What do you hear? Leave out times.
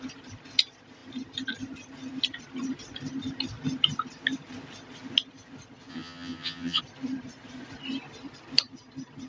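Close-miked eating sounds: chewing and wet mouth smacks as rice mixed with fish curry is eaten by hand, with frequent short clicks and smacks throughout.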